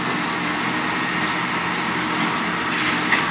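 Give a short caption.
Steady diesel drone of a 53-meter concrete boom pump truck working, with a ready-mix mixer truck feeding its hopper. A few faint clicks and knocks are scattered through it.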